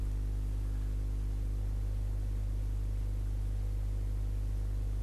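Steady low electrical hum and buzz, the mains-hum pattern of a ground loop or interference in the recording chain, with a faint hiss underneath.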